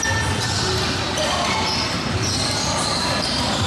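Indoor volleyball play on a gym court: the ball being hit and bouncing, with short high squeaks of shoes on the floor scattered throughout.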